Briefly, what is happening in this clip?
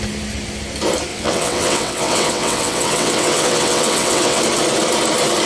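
Janome N3000 electric sewing machine running, sewing a close zigzag stitch through fabric.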